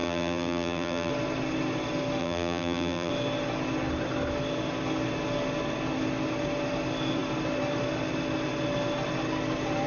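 Metal lathe running steadily, its motor and gearing giving a steady hum with a few held tones, while a grooving tool cuts cooling fins into a spinning aluminum bar.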